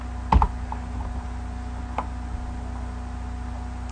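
A few sharp clicks from computer keys and a mouse button: a loud double click about half a second in, a single one near two seconds, and faint ticks near the end, over a steady low hum.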